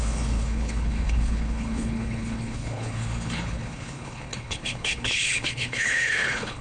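Stylus drawing on a graphics tablet: a run of quick taps and short scratches in the second half, then two longer scratchy strokes near the end. A low steady hum sits under the first half.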